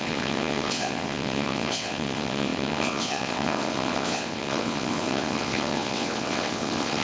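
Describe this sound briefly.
A long iron ladle stirs water with whole spices in a large aluminium cooking pot.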